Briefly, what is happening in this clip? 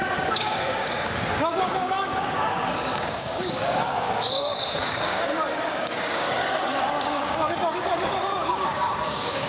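Basketball game sounds in a large gym: a ball bouncing on the hardwood court amid a steady mix of indistinct voices from players and spectators, all echoing in the hall.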